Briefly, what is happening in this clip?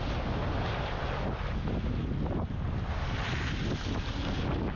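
Heavy wind buffeting the microphone as a skier runs down a groomed slope.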